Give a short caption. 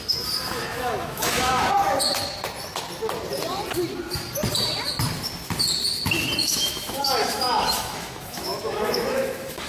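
Basketballs bouncing and being dribbled on a concrete court during a pickup game: many short thuds throughout, with players shouting to each other, in a large open hall.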